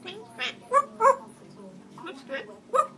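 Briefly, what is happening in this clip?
A series of short, dog-like barks.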